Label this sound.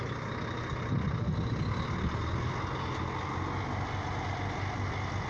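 semi-truck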